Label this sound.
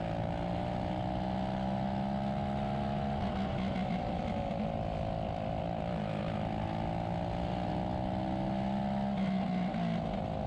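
kart engine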